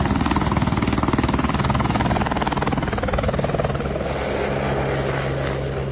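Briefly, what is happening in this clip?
A helicopter running close by, its rotor beating rapidly over a dense wash of noise.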